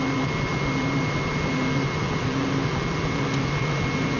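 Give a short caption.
Flashforge Adventurer 5M Pro 3D printer running a print.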